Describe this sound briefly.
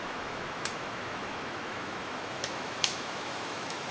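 Steady rushing of a valley stream. Three short sharp clicks sound over it.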